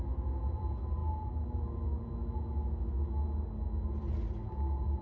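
A city bus heard from inside the passenger cabin: a deep, steady drivetrain rumble with several steady whining tones over it.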